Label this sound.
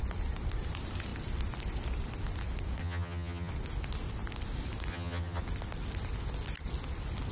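folding knife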